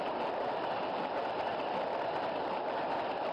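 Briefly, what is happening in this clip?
Locomotive-hauled Eurocity passenger train running through the station at speed just beside the platform: a loud, steady rush of wheel and rail noise.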